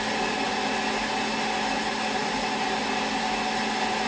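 Personal countertop blender running steadily at full speed, its motor giving a loud, even whirr with a steady hum, as it purees a cup of green vegetables into a smooth juice.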